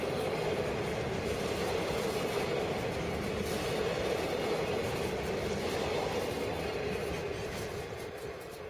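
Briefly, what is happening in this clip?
Container freight wagons rolling past close by: a steady rumble of steel wheels on rail with light clicking over the rail joints.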